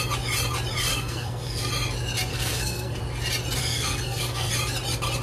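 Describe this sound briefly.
Metal wire whisk scraping around a skillet of thickened roux gravy in rapid, irregular scratchy strokes, over a steady low hum.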